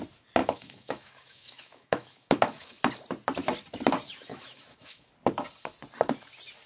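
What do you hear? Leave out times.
Hockey stick blade and rubber puck clacking and sliding on a plastic shooting pad as the puck is stickhandled back and forth.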